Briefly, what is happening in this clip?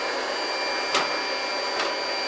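Robot vacuum cleaner running steadily: an even whirring of its motor and brushes with several steady high-pitched whines, broken by a few brief sharp clicks.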